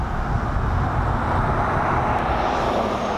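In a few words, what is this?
car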